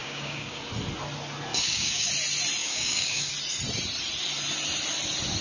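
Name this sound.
factory machinery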